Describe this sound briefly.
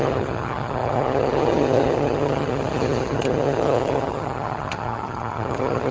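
Road traffic crossing a busy bridge just overhead: a steady rumbling hum that swells and fades as vehicles pass.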